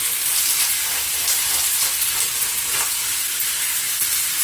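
Mtabga flatbread frying in a hot flat crêpe pan, melted butter brushed on its surface sizzling steadily, with a few faint crackles.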